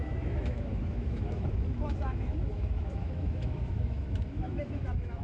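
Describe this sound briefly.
A steady low rumble, with voices speaking faintly over it.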